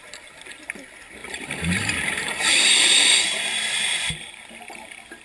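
Scuba regulator breathing heard underwater: a low bubbling rumble about one and a half seconds in, then a hiss lasting over a second that cuts off suddenly.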